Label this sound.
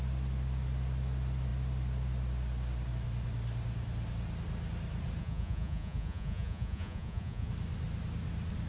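car engine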